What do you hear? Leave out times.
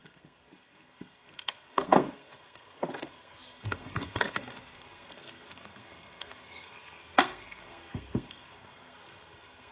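Rusty metal parts of an old electric air blower being handled and knocked: irregular clunks and scrapes of the motor housing and blower casing.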